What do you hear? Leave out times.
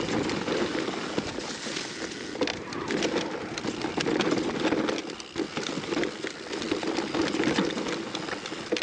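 Mountain bike descending a rough enduro trail over roots and rocks: a steady rushing rattle of tyres on dirt, broken by many sharp knocks and clatters from the bike.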